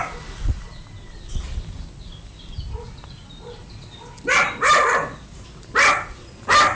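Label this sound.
dog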